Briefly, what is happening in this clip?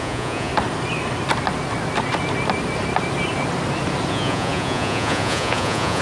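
Outdoor ambience.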